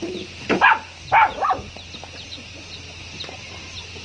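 A dog barking twice in quick succession about a second in, over faint bird chirps and a steady high hiss.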